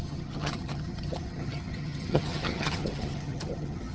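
Stone Horse sailboat under sail: a steady low rush of wind and water along the hull, with scattered small clicks and one sharp knock about two seconds in.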